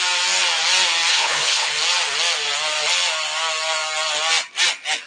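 Powered surgical bone saw with a curved radial blade cutting through a dog's tibia for a CBLO osteotomy. It gives a buzzing whine whose pitch wavers as the blade loads in the bone. Near the end it runs in a few short bursts and then stops.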